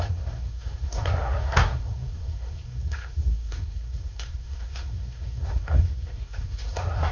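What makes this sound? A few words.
cat toy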